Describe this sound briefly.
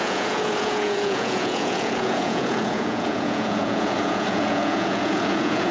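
A field of NASCAR Late Model stock cars racing together on a short oval, their V8 engines blending into one loud, unbroken wall of engine noise whose pitch drifts as the cars pass.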